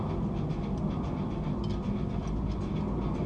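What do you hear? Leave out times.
A steady low rumble of background noise, with faint light metallic ticks and scrapes as a transmission bolt is worked by hand into its hole.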